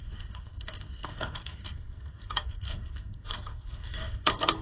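Small steel trailer-coupler latch parts clicking and clinking as they are fitted by hand into the underside of a hitch tongue, with a few sharper clinks near the end.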